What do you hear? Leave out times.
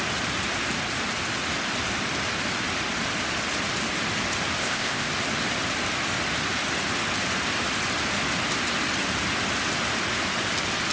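Steady thunderstorm rain pouring down on a flagstone patio and the surrounding trees.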